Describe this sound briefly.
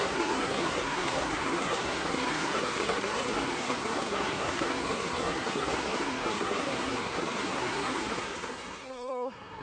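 Water of the Diana Memorial Fountain rushing steadily down its shallow granite channel, a continuous even flow.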